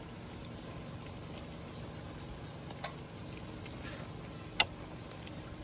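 A coconut-shell ladle clacks against a ceramic bowl of sauce: a soft click a little after two and a half seconds in, then one sharp, loud knock about four and a half seconds in. A steady low hum and a few faint ticks run underneath.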